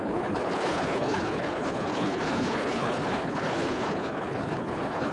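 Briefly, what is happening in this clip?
70cc motorcycle running steadily on the move, largely buried under heavy wind noise on the microphone.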